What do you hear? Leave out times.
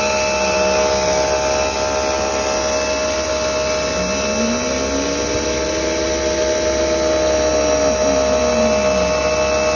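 CNC milling machine cutting a connecting rod under flood coolant: a steady whine from the spindle.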